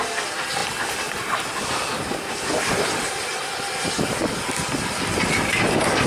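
GNR N2 steam tank locomotive approaching with its train, steam exhaust and wheel noise on the rails growing louder, loudest near the end. The tail of its whistle stops just after the start.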